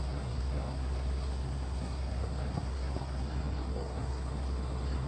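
Steady chirring of insects, crickets by the sound, over a low steady hum.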